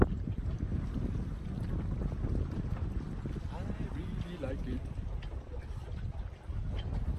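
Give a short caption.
Wind buffeting the microphone in a steady low rumble aboard a sailboat under way.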